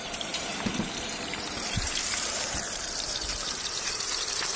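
Chorizo sausage sizzling in its fat in a frying pan, a steady hiss that grows louder about two seconds in, with a few soft knocks before that.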